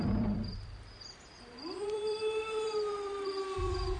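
A long animal howl, like a wolf's, rising about two seconds in and then slowly falling in pitch, over a steady pulsing chirp of crickets. A low rumble fills the first second.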